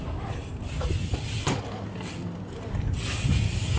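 Mountain bike tyres rolling on a concrete skatepark with a rough low rumble, and a sharp clack about one and a half seconds in.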